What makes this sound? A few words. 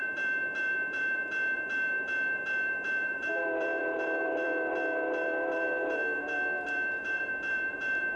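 crossing bell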